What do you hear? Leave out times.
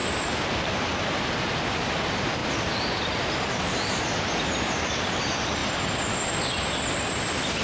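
Forest ambience: a steady, even rushing noise with small birds chirping and trilling over it, the birds mostly in the first two-thirds.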